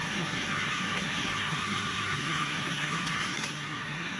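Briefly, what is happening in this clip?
Kioti 4010H compact tractor's diesel engine running under load as it drags a log, with a steady high whine over the engine note.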